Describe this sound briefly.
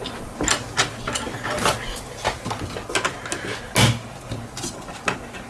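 Plastic K'nex rods and connectors being handled and pressed together on a wooden table: many small scattered clicks.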